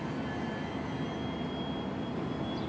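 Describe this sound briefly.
VIA Rail Siemens Venture passenger coaches rolling past on steel wheels.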